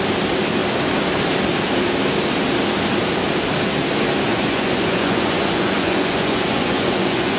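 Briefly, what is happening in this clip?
Loud, steady hiss with no pitch or rhythm.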